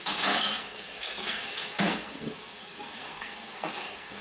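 A yogurt cup and spoon knocking against a plastic high-chair tray: a quick clatter of knocks just after the start, a sharp knock about two seconds in, then a few lighter taps.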